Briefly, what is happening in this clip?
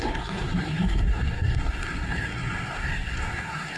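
Small waves lapping and trickling among shoreline rocks, with gusts of wind buffeting the microphone.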